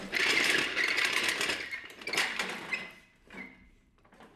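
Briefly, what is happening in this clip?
A go-kart being pushed across interlocking plastic garage floor tiles.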